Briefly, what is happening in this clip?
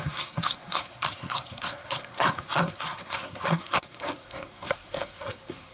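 Metal spoon scraping raw fish roe off its membrane.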